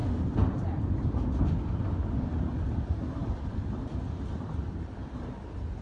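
A ship's slipway cradle rolling down the launching rails under the vessel's weight: a continuous low rumble with scattered knocks and clanks, easing slightly near the end.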